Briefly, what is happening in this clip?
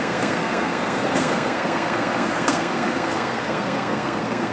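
Steady wash of distant road traffic.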